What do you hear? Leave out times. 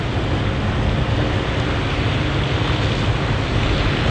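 Wind buffeting the microphone and water washing along the hull of a passing oil tanker, with a faint steady machinery hum.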